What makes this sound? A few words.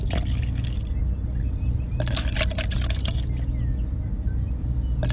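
pouring water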